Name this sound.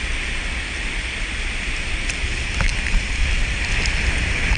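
surf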